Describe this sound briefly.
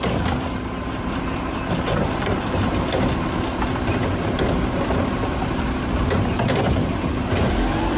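Mack LEU front-load garbage truck running and working a pickup. Its diesel engine rises and falls in pitch under the hydraulics, with repeated metal clanks and bangs and hisses of the air brakes.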